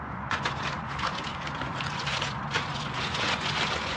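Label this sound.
paper packet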